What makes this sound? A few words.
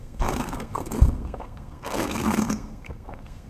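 slurping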